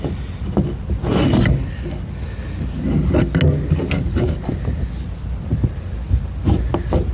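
Handling noise on a plywood board: faint rubbing and scrapes with scattered light knocks and a few short clicks, the sharpest about three and a half seconds in.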